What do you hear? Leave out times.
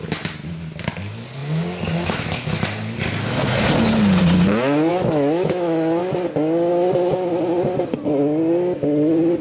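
Several rally cars driven flat out one after another on a loose gravel stage: engines revving high and dropping sharply at each gear change, with tyres scrabbling on the gravel.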